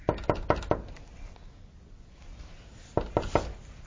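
Knocking on a door: four quick raps, then after a pause three more raps near the end.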